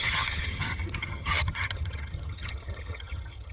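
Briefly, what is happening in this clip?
Underwater sound through a camera housing: a steady rumble of water with scattered knocks.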